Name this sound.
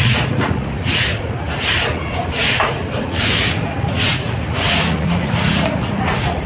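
broom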